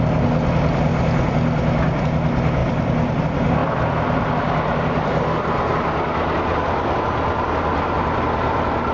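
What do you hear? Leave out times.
Massey Harris 333 tractor's four-cylinder engine running steadily at idle.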